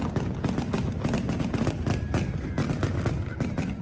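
Fireworks display in full barrage: aerial shells bursting in a dense, unbroken run of bangs and crackling, many a second.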